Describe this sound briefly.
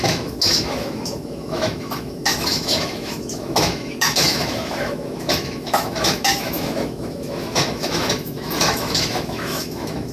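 Irregular clinks and knocks of a bowl and dishes as seasoned catfish pieces are mixed by hand, over a steady hum.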